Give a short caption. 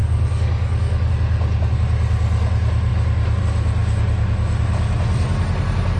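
Pakistan Railways HGMU-30 diesel locomotive hauling an express passenger train.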